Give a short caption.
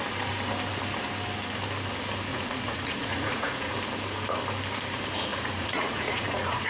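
Lentil-and-cabbage vadai deep-frying in hot oil in a steel kadai: a steady bubbling sizzle. A few brief clicks and scrapes come from the slotted steel ladle turning them.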